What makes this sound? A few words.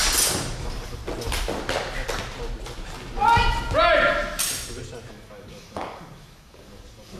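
sword clash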